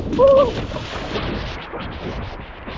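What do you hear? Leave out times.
A person splashing at a run into shallow sea surf, with wind rumbling on the microphone and waves washing around.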